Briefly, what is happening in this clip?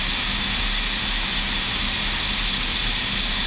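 Cessna 172 SuperHawk's piston engine and propeller running steadily in flight, mixed with a heavy rush of passing air.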